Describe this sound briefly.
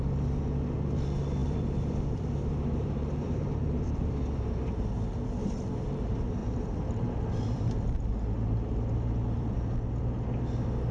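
Car engine and tyre noise heard from inside a moving car, steady throughout, with the engine note stepping up and down a few times as the speed changes.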